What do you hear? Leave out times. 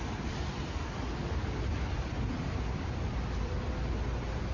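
Heavy rain pouring steadily onto the road and pavement, with the tyre hiss of passing traffic.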